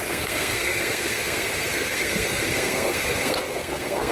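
Steady rushing of water falling from a spout, a small waterfall, at an even level throughout.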